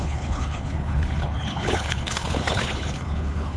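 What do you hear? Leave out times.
A hooked bass splashing and thrashing at the water's surface while it is reeled in, in several bursts.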